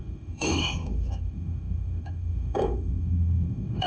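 Metal spoon and stainless steel canning funnel clinking against a glass pint jar as chicken pieces are spooned in. There is one sharp, ringing clink about half a second in, a softer knock near three seconds, and a few quick clinks near the end.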